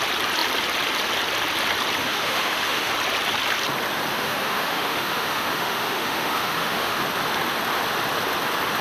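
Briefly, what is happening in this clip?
River water running over rocks, a steady rushing that grows gradually louder throughout.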